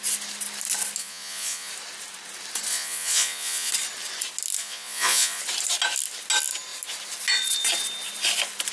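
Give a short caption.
Irregular metallic clinks and clicks of hand tools working at the transfer case's plugs, a few of them ringing briefly.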